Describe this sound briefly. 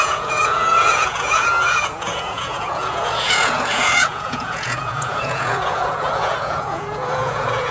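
A flock of white laying hens clucking and calling.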